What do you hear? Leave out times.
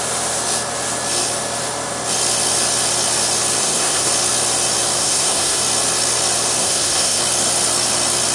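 Refrigeration vacuum pump (a 7 CFM unit) running steadily while it pulls a vacuum on a refrigerator compressor.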